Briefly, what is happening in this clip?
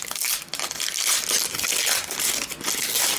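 Foil wrappers of Panini Revolution basketball card packs being crinkled and torn open by hand. The crackling comes in irregular bursts, with brief lulls between packs.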